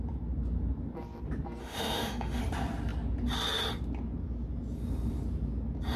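Test breaths drawn through a Sherwood Maximus scuba regulator second stage: three hissing rushes of air a couple of seconds apart, the middle one the loudest. The freshly serviced regulator is breathing normally.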